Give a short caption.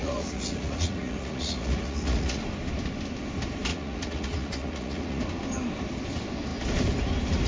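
Inside a tour bus cabin, a steady low engine and road rumble as the coach drives along, with scattered light rattles and clicks. Voices talking indistinctly can be heard underneath.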